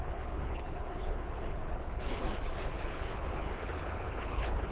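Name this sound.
ambience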